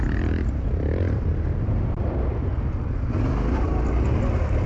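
Yamaha Ténéré 700 motorcycle's parallel-twin engine running steadily as the bike is ridden off-road, under a dense low rumble.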